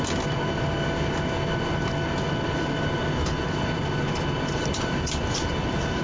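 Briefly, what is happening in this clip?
Boeing 737-800 cabin noise while taxiing: the CFM56-7B engines hum steadily at idle, with several constant tones and a few faint scattered clicks.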